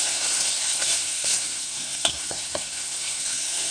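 Wooden spatula stirring and scraping kaffir lime leaves, green chillies and aromatics around a stainless steel pot over a steady light sizzle of oil: the aromatics are being toasted until fragrant. A few sharp clicks of the spatula against the pot come about halfway through.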